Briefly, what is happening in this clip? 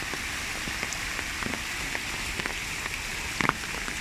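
Steady rain falling on wet stone paths and garden shrubs.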